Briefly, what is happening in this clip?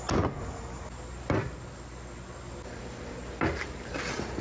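Wooden blocks set down and knocked against a wooden pegboard tabletop and support post: three sharp wooden knocks.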